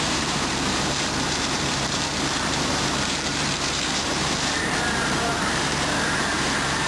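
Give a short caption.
Large vehicle engine running steadily, a constant low hum under a loud, even rushing noise, typical of a fire engine idling and pumping at a fire scene.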